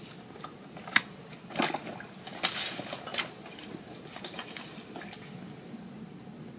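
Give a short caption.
Scattered clicks, snaps and rustles of someone moving through mangrove mud and handling plastic bags and a nylon net trap.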